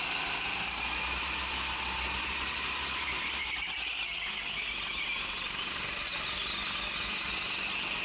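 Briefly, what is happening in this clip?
Rental go-kart's engine running at speed, heard from the driver's seat.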